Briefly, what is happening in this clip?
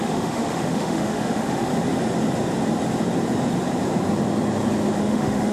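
Roland Z602 light aircraft's engine and propeller running steadily in flight with rushing airflow, heard from inside the cabin as a constant loud drone.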